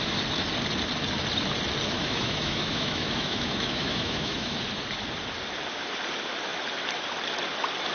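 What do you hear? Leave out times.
Outdoor suburban ambience.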